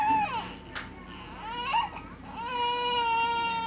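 Six-month-old baby crying: a few short cries, then one long, steady wail over the last second and a half.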